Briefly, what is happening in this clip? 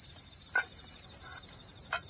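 Crickets chirping in a steady, unbroken high-pitched chorus.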